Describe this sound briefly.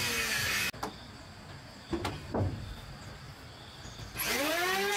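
Electric power tool motor whining, its pitch sagging and recovering under load.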